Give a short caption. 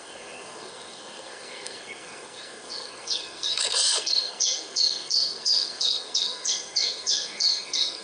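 A small quadcopter drone's motors spin up with a steeply rising whine.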